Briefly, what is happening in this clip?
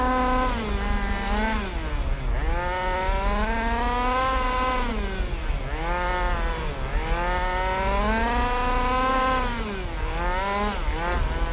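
Onboard sound of an RC race car's motor. It holds a steady low drone.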